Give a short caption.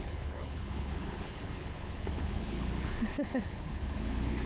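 Jeep Wrangler JK Unlimited Rubicon's 3.8-litre V6 engine running steadily at low speed as the Jeep drives slowly past up a dirt hill climb.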